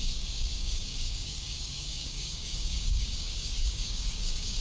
洪圳路, Pingzhen Dist., Taoyuan City - Cicadas
Cicadas, Factory sound, traffic sound, Binaural recordings, Sony PCM D100+ Soundman OKM II